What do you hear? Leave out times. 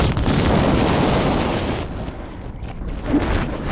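Wind rushing over the microphone while riding a snowboard down a groomed piste, with the board's edge scraping and hissing over hard-packed snow.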